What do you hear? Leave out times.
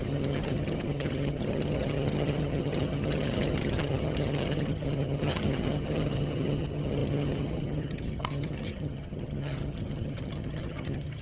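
Wind buffeting a helmet-mounted camera's microphone on a fast downhill mountain-bike run, with the knobby tyres rolling and crunching over loose rock and gravel and the bike rattling over bumps.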